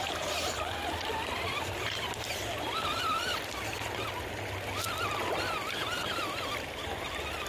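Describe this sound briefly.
Electric motor and gears of a Redcat Gen 7 Pro RC crawler truck whining, the pitch wavering up and down with the throttle, over running and splashing river water, with a few sharp clicks.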